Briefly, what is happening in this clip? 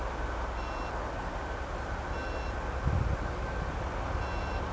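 TEP70 diesel locomotive's engine working as it pulls a passenger train away from the station, a steady low rumble.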